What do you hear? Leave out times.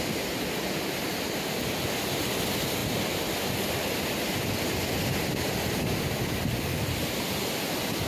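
Small waves washing onto a sandy beach, a steady rush of surf with wind.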